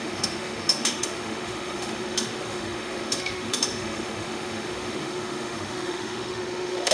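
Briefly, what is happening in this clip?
Metal spoon clinking and scraping against a ceramic bowl as coconut milk is scraped out into a cooking pot.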